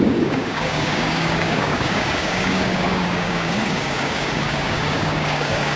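Steady wind and lake-water noise with a low, steady hum underneath that steps down in pitch about three and a half seconds in.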